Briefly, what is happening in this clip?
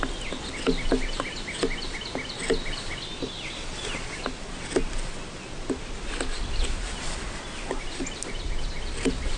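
Knife blade shaving and prying wood out of a green branch: a run of scraping strokes and small clicks as chips come away between two stop cuts. Birds chirp in the background.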